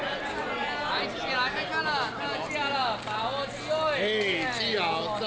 新竹中央市場, Hsinchu City - Traditional markets
Walking in the traditional market inside, Narrow indoor lane
Hsinchu City, Taiwan